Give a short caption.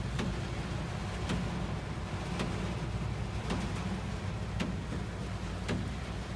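Heavy rain pelting a moving vehicle's roof and windshield, heard from inside the cab over a steady low rumble of engine and tyres on the wet road.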